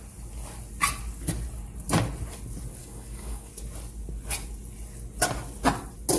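Spoon stirring corned beef and cabbage in a metal pot, with irregular knocks and scrapes of the spoon against the pot.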